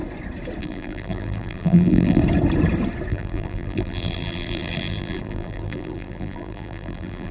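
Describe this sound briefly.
Scuba diver's regulator breathing underwater.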